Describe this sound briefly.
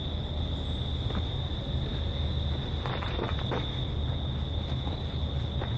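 Steady high-pitched insect chorus, such as crickets, over a constant low rumble.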